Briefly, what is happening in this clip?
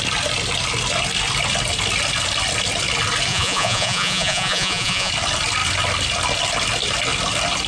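Water from a wall tap pouring in a steady stream into a plastic basin already full of water, with occasional splashing as a small monkey paws at the water and climbs into it.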